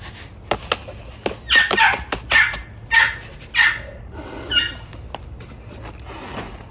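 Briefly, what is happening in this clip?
Breath blown steadily across amaranth seed in a pan to winnow out the chaff, heard as long airy puffs, with a few small clicks of seed.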